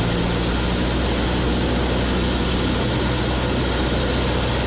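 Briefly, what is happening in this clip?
Cessna 152's four-cylinder Lycoming engine and propeller running steadily, heard from inside the cabin as an even drone with wind noise, at the reduced power of a final approach.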